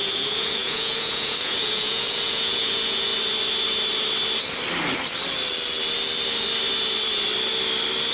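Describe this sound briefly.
Small quadcopter drone's electric motors and propellers whining steadily, heard close up through its onboard camera's microphone.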